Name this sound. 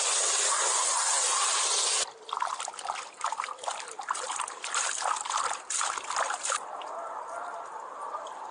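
running water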